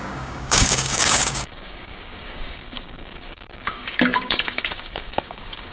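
A handgun fired about half a second in: one loud, sharp shot with a short noisy tail. After it come scattered faint clicks and taps.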